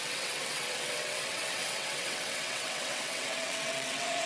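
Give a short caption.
An electric motor running steadily with a loud rush of air and a whine that drifts slightly in pitch.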